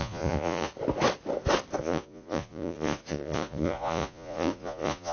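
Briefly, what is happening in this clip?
Close-miked crunching of powdery white ice being bitten and chewed: a dense, continuous run of small crisp crunches and crackles.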